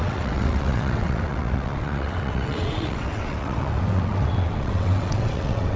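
Road traffic passing steadily on a multi-lane road, with one vehicle's engine rumble swelling louder about four seconds in.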